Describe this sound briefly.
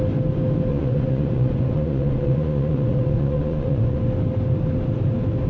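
Car wash air dryer blowers running: a steady rush of air with a constant whining tone from the fan, heard from inside the vehicle's cabin.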